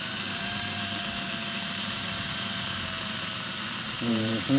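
Cordless drill running at a steady speed, spinning resistance wire to wrap a 36-gauge Nichrome 80 Clapton coil. Near the end a person starts humming a few notes over it.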